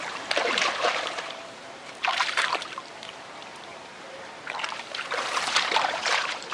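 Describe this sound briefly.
Shallow muddy water sloshing and splashing in irregular bursts as a person wades and gropes through it with bare hands and feet.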